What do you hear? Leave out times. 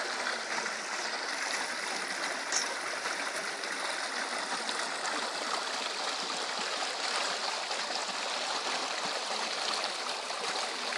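A stream running steadily: a constant rush of flowing water.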